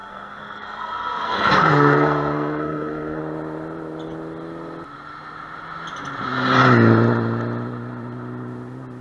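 Two rally cars race past one after the other on a gravel special stage, their engines at high revs. Each engine rises in pitch as it approaches, then drops sharply as it passes, about one and a half seconds in and again about six and a half seconds in. The second pass is the louder.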